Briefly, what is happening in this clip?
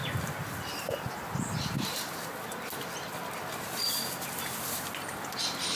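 Rottweiler gnawing and crunching a large raw beef bone: irregular cracks and clicks of teeth on bone.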